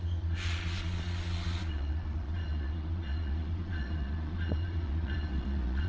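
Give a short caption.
Approaching Norfolk Southern freight train with its diesel locomotive rumbling steadily.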